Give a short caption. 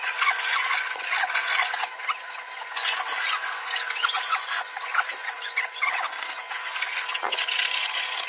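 Hands scraping and rubbing: a stick working two-part steel epoxy and a marble strip being handled and pressed against tile, with a few short knocks.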